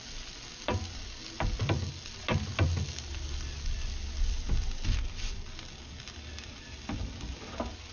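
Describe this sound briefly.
Egg-washed sandwiches sizzling on a Blackstone 17-inch flat-top griddle, a steady frying hiss broken by scattered sharp clicks and knocks.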